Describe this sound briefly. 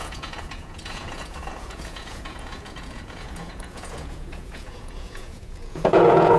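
Shopping cart rolling across a concrete store floor, its basket and contents rattling and clicking lightly.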